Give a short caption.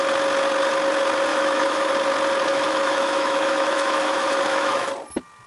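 Milling machine running with a steady whine as a countersink spins in a cross hole, breaking its edge.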